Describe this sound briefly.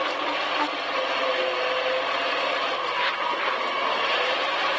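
Sand rail dune buggy's engine running steadily as the buggy drives across and up the dunes, its note drifting slightly up and down with the throttle.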